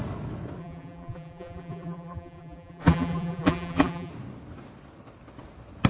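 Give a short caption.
Aerial firework shells bursting: sharp bangs, some single and some in quick clusters of several, each fading in a long low rumble.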